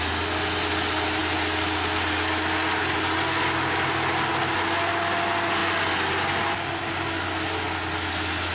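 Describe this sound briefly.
Diesel engine of a Komatsu D31P small bulldozer running steadily, its pitch wavering slightly.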